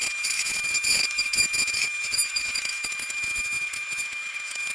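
Electric hair clippers running with a steady high whine, their blades shearing the soft underfur off a hare's mask with a fine, irregular crackle.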